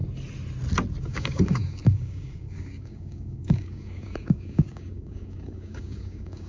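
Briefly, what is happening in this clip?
Irregular sharp knocks and bangs, about seven in all, from work on a truck's cargo bed, over a low steady hum.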